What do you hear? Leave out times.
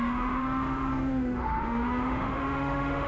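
BMW E36 drifting.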